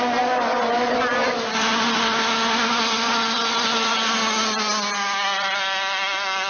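Small racing speedboat's engine running flat out at full speed, a steady buzzing note over the hiss of spray. The note shifts slightly about one and a half seconds in and again about four and a half seconds in.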